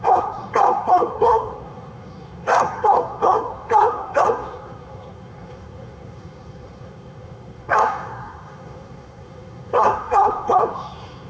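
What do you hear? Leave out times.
A dog barking in quick runs of three to eight barks.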